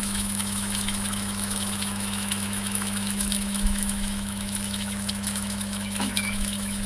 Kehra alajaam, Paasiku, Harju maakond, Estonia - Melting snow
Snow is melting and dripping from the roof. An electrical substation can be heard in the background. Trucks are passing by.
Harju maakond, Eesti, 14 April 2020, 12:19